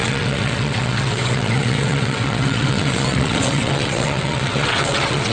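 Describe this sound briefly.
Off-road vehicle's engine running at a steady low drone as it crawls slowly over a rocky dirt trail.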